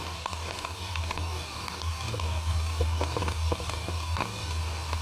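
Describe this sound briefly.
Muffled underwater sound heard through a submerged camera housing in a flooded storm-drain pipe: a low steady hum under a crackle of scattered clicks.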